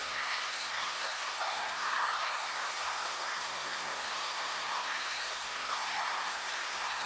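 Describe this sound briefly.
Steady, hiss-like din of an indoor bumper-car arena while the cars are running, with faint distant voices.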